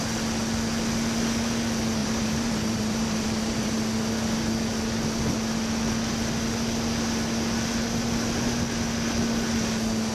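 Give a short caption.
An RC park flyer's electric motor and propeller run at a steady drone, heard from a camera strapped in the plane's cockpit, under heavy wind rush.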